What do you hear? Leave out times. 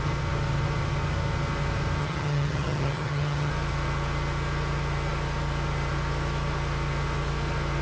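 Pressure washer's engine running steadily.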